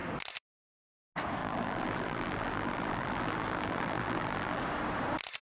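Steady hum of engines and road traffic, likely from the parked motorcycles idling amid city traffic. It drops to dead silence twice, briefly, at cuts between clips.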